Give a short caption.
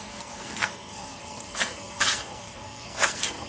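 Footsteps on crunchy dry ground.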